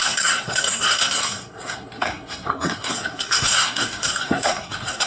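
Dog nosing at a metal muffin-tin treat puzzle on a tile floor: irregular metallic clinks and scrapes as the tin and the balls in its cups are pushed about, with the dog sniffing.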